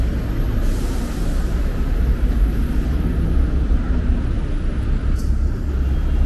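City street ambience: a steady low rumble of traffic, with a brief hiss about half a second in.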